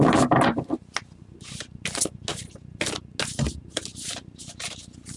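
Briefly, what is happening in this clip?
A deck of tarot cards being shuffled by hand.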